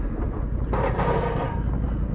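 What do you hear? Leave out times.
Honda CRF1100L Africa Twin's parallel-twin engine running on a gravel mountain track, its note rising and falling in steps with throttle and gear changes.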